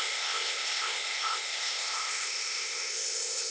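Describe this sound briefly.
Dremel rotary tool running at high speed with a steady high whine, its bit grinding into the wood of a carved dummy head with scratchy contact noise.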